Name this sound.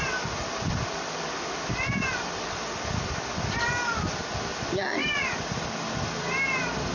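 cat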